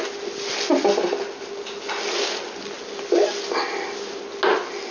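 A cat playing around a sisal scratching post, pouncing and batting at a wand toy: a few light knocks and rustles, the sharpest about four and a half seconds in.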